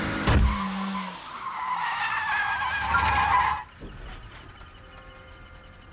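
Car engine running hard and tyres squealing in a skid, with a couple of sharp knocks at the start. The engine note falls, a wavering squeal follows, and then everything cuts off abruptly about four seconds in, leaving only a faint quiet background.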